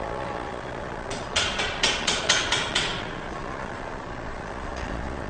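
Steady workshop background noise, broken about one and a half seconds in by a quick run of about seven sharp clicks or taps, some four a second.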